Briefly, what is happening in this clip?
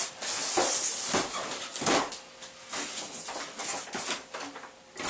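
Handling noise from a cardboard box as an RC truck is lifted out of it.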